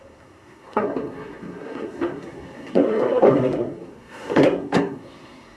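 Parts of a vintage electric heater being handled on a workbench: three bouts of scraping and clunking, about a second in, around three seconds in and near five seconds in.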